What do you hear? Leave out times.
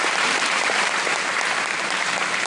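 Audience applauding.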